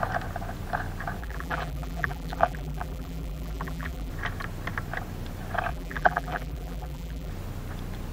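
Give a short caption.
Eurasian siskins and bullfinches pecking at and husking sunflower seeds close to the microphone: faint clusters of small dry clicks and cracks, in two bouts, over a low steady hum.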